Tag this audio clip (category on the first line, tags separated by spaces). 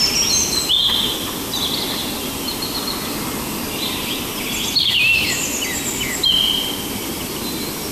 Soundscapes > Nature
weather-data modified-soundscape alice-holt-forest phenological-recording sound-installation nature natural-soundscape artistic-intervention field-recording raspberry-pi data-to-sound soundscape Dendrophone